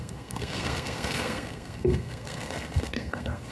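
Close-miked handling noises of fingers and a tissue: faint rustling, a single soft thump a little past halfway, then a few quick sharp clicks near the end.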